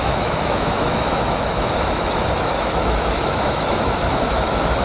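A tall, slender waterfall pouring into its plunge pool close by: a steady, unbroken rush of falling water.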